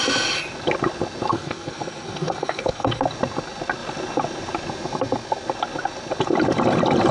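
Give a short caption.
Scuba diver breathing underwater.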